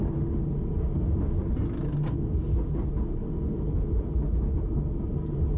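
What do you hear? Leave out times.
1944 SW6-class tram running along its track, heard from the driver's cab: a steady low rumble and hum from the running gear, with occasional clicks as the wheels pass over the rails.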